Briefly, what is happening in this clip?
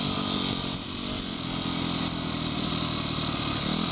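Honda CRF250X's single-cylinder four-stroke engine running while riding off-road.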